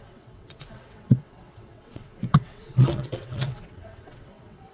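A smartphone being handled and set down on a silicone repair mat: a few sharp clicks and knocks, then a short spell of knocking and rustling about three seconds in.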